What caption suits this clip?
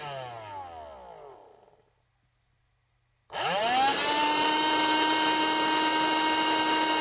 Various length of firering up a small vacuumduster